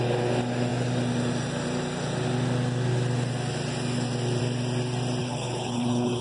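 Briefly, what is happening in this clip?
Scag Tiger Cat II zero-turn mower's engine running steadily.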